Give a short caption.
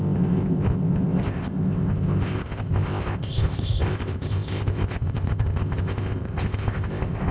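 Trike's engine running at road speed, heard from the pillion seat, with short knocks from the handheld camera being jostled.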